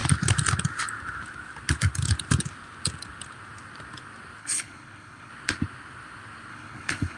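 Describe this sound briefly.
Desk handling noise close to a computer microphone.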